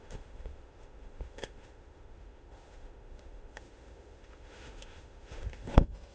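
Shovel digging in soil: scattered scrapes and knocks, with one loud thud about six seconds in.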